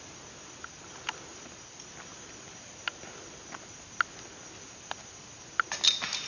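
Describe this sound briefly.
Discs striking an old chain disc golf basket.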